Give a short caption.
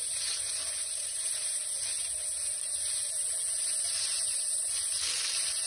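Flour-coated Black Sea gobies frying in hot oil in a frying pan.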